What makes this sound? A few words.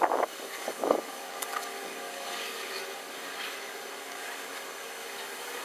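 marker pen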